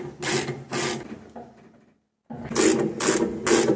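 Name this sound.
ratchet wrench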